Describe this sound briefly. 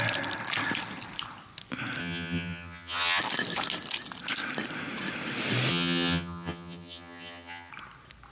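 Wet squelching and dripping of hands kneading and stirring a soaked, gritty mash in a bowl, coming in several bursts.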